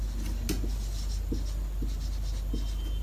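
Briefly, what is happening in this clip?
Marker pen writing on a whiteboard: a string of short, faint squeaks and scratches as the tip strokes across the board, with a couple of sharp ticks. A steady low hum runs underneath.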